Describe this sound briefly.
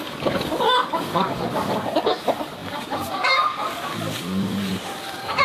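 Chickens clucking and calling.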